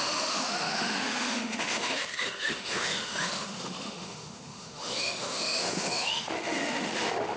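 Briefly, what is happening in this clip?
Losi LMT radio-controlled monster truck's electric motor and drivetrain whining in repeated throttle bursts, the pitch rising and falling as it speeds up and slows, running on a 2S battery.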